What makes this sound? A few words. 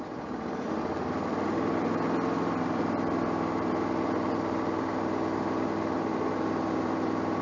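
car engine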